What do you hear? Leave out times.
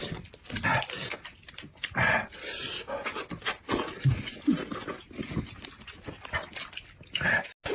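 Two people sucking and slurping fruit jelly out of small squeeze packets: a run of wet, irregular slurps and sucks with breathy intakes.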